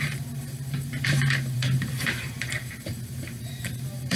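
Small handling sounds of soldering work: scattered light taps and scrapes of wire and a soldering iron on a cutting mat, with one sharp click near the end, over a low steady hum.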